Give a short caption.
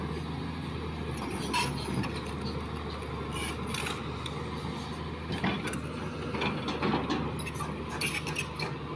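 Kobelco hydraulic excavator's diesel engine running steadily as it digs and loads soil.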